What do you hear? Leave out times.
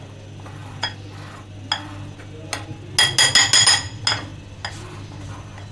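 Metal spoon clinking against a glass bowl while mixing dry flour. A few scattered light taps.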